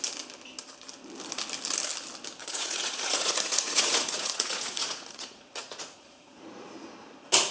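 Clear plastic packaging crinkling as it is handled and pulled off a new smartphone, with a single sharp click near the end.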